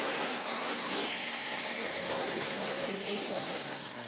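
Engines of several short-track stock cars running at speed around the oval, with the pitch sliding down about three seconds in as a car passes.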